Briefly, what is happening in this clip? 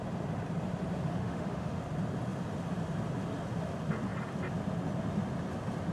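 Steady din of a large wildebeest herd crossing a river: massed grunting calls mixed with the splashing of many hooves through water.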